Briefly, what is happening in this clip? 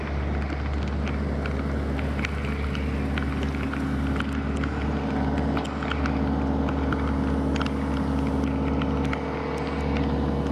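An engine running at a steady speed under heavy rain, with many scattered sharp taps of raindrops.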